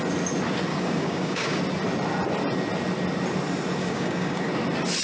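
R62A subway train standing at the platform with a steady hum, two sharp clicks a second apart, and a short loud hiss about four and a half seconds in.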